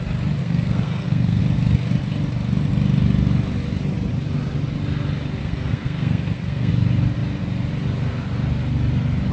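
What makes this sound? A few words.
vehicle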